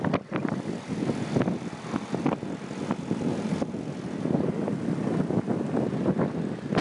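Wind rushing and buffeting over the microphone of a moving motorcycle, with the motorcycle's engine running underneath.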